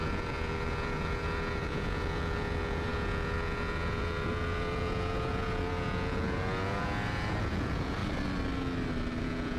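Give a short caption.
A Ducati Panigale V4 SP's 1103cc V4 engine under way at speed, with wind rush.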